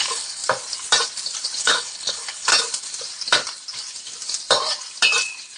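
Chopped garlic sizzling in hot sesame oil in a wok, frying toward golden brown, while a spatula scrapes and knocks against the pan about once a second as it is stirred. The sizzle thins out toward the end.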